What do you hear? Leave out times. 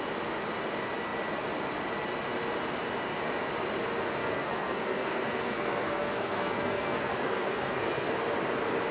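FS Tigre-class electric locomotive hauling a freight train slowly past.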